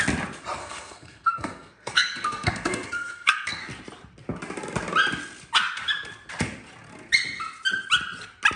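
Staffordshire Bull Terrier puppy making a string of short yips, whines and barks, many rising in pitch, while playing with a ball, with sharp knocks and scuffs of the ball and her paws in between.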